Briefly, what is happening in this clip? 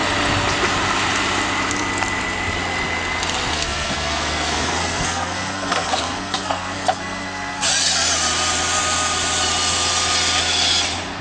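Valmet 911.1 harvester's diesel engine running steadily under load while its Waratah 470 harvester head processes stems.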